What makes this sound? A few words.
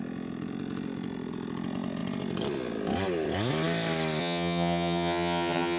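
chainsaw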